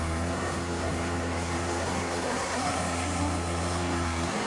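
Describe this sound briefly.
Hyundai tracked excavator's diesel engine running steadily under load while it digs and swings sand. A tone rises and falls over the engine hum a few times as the machine works.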